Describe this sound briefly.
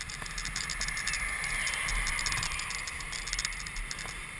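Riding noise from an HP Velotechnik Streetmachine recumbent bicycle rolling along a paved path: wind rumbling on the microphone and a stream of small quick rattles and ticks from the bike.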